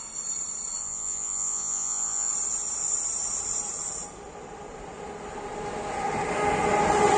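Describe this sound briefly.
A ČD Cargo freight train hauled by an electric locomotive approaches.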